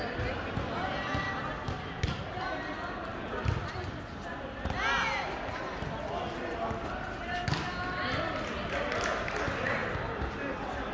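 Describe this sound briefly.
Volleyball being struck by players' hands and forearms during a rally: a few sharp slaps of the ball.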